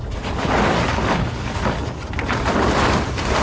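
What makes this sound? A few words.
tarp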